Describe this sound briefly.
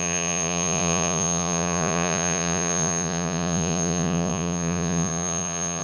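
Radio-controlled model F-15's jet turbine running with a steady high whine.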